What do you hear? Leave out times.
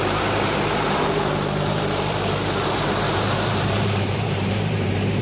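Swaraj tractor's diesel engine running steadily as the tractor drives through a flooded paddy field on cage wheels, with an even low hum.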